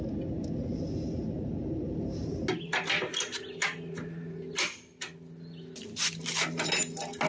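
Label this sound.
truck engine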